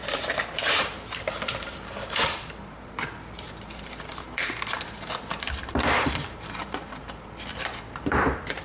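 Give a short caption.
Rustling, crinkling and tearing of the blister-card packaging of a JB Weld KwikWeld two-part epoxy as it is opened and its tubes taken out.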